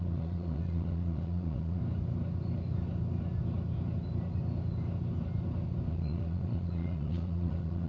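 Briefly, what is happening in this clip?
Engine of a Volvo B9TL double-decker bus running, heard from inside the passenger deck as a steady low drone with no changes.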